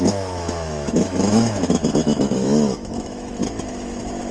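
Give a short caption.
Yamaha YZ125 two-stroke dirt bike engine being ridden hard, its pitch climbing steeply and dropping back again and again as the throttle is opened and closed and the gears are changed.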